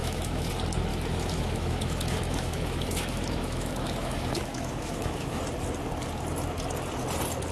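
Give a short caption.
Outdoor AC condenser unit running, its fan on and the compressor not starting, a steady low hum under a continuous wet patter of water. The technician hopes the fault is only a failed capacitor.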